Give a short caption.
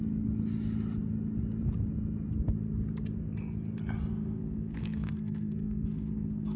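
A steady, low engine drone with an unchanging pitch, with scattered small clicks and crackles from hands working through shell-on shrimp and from eating.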